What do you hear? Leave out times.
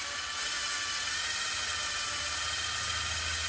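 Handheld electric drill running at steady speed, its motor whining with a stack of even tones.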